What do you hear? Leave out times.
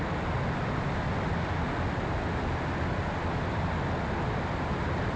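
Steady rush of airflow over a camera mounted on the tail of an electric Sonex Xenos motorglider in cruise, with the low drone of its electric-driven propeller underneath.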